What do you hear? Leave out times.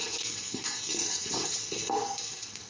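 A spatula scrapes and taps round a steel pan, stirring garlic, ginger and spice seeds frying in a little oil.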